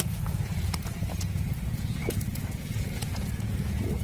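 Cattle moving about on a dirt yard: scattered light hoof clicks and knocks over a steady low rumble.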